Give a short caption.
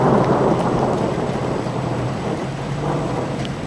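Thunder.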